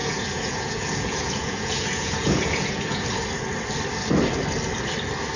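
Kitchen tap running steadily into a stainless steel sink while raw sardines are rinsed by hand in a bowl of water under it, with two brief bumps about halfway through and again a second or two later.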